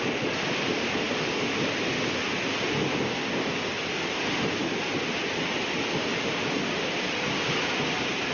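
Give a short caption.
Steady, loud rush and wash of water as a passenger train moves through floodwater covering the tracks, mixed with heavy rain.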